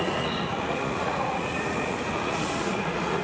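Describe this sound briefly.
Breda 3000-series Washington Metro railcars pulling out and running away down the track: a steady loud noise of wheels on rail, with thin high tones held over it.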